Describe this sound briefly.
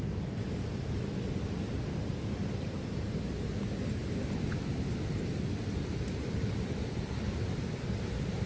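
Steady low rushing of wind buffeting the microphone.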